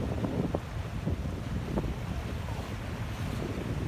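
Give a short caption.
Wind buffeting the microphone over choppy sea, with water rushing and splashing against the boat.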